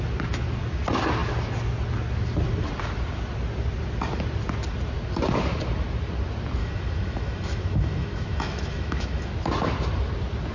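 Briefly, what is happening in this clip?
Tennis balls struck by rackets and bouncing on an indoor hard court.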